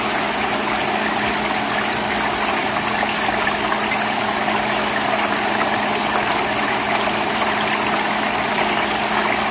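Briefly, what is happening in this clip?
Steady rain falling on an asphalt-shingle roof and its gutter: a continuous hiss of water.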